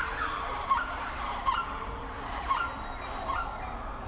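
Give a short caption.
A flock of birds calling in the trees, many short, curving chirps and whistles overlapping without a break, over a low steady rumble.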